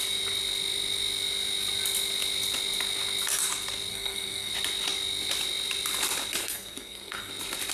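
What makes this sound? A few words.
cardboard box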